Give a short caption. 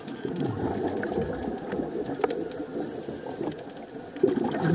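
Scuba diver's exhaled bubbles from the regulator, heard underwater through the camera housing: repeated surges of bubbling.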